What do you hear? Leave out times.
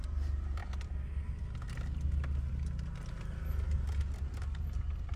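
Steady low rumble of a Peugeot 807 MPV driving, heard from inside the cabin, with many scattered light clicks over it.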